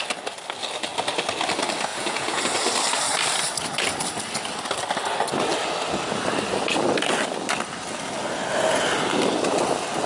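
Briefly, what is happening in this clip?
Skateboard wheels rolling over concrete, broken by sharp clacks of the board striking the ground again and again.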